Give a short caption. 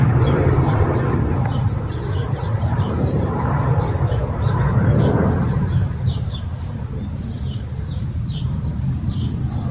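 Outdoor ambience.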